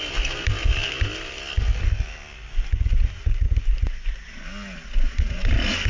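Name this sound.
dirt bike engine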